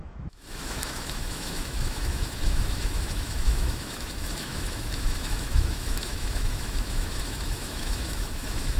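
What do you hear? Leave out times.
Salmon fillet and vegetables sizzling in a pan on a camping gas stove: a dense, even hiss with small crackles, over a low, uneven rumble.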